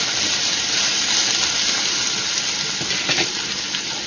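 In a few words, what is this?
frying food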